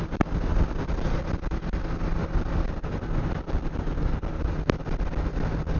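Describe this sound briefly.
Single-cylinder Bajaj Dominar motorcycle engine accelerating hard through the gears.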